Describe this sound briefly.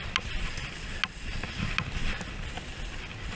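Skis swishing through soft powder snow.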